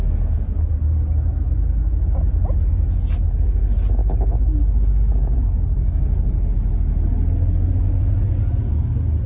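Interior of a MAZ-203 city bus under way: a loud, steady low engine and road rumble, with a couple of brief clicks about three and a half seconds in.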